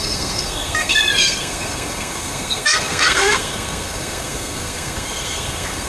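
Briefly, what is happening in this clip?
Canada geese honking in short, loud bursts, several times, alarm honks at a red fox close by. Fainter high bird chirps run underneath.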